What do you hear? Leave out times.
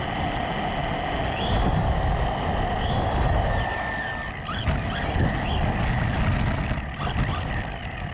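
Brushless electric motor and drivetrain of a 1/16 scale RC truck whining while it drives, heard from on board with tyre noise on asphalt. The whine rises and falls in pitch with the throttle.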